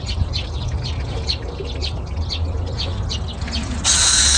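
Small birds chirping faintly, about three short high chirps a second. About four seconds in, a hose starts spraying water onto the horse with a steady hiss.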